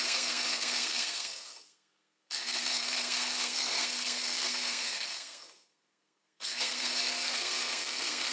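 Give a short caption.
Electric hand blender with its chopper attachment grinding hard, toasted sandwich bread into breadcrumbs, with the bread pieces rattling in the bowl. After a few clicks as it is set up.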